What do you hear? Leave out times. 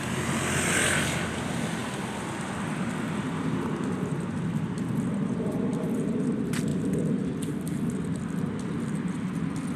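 Road traffic: cars driving past on a city street, over a steady low traffic rumble.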